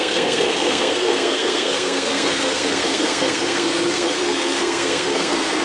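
O-gauge three-rail model train rolling past close by: a K-Line GS-4 steam locomotive and its passenger cars. The wheels and gearing make a steady mechanical rattle and whir on the track.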